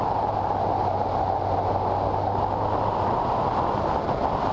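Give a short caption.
Westfield sports car driven at speed on a wet track, heard onboard.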